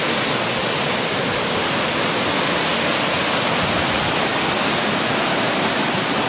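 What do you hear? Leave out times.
Steady rushing of water from nearby waterfall cascades, an even hiss.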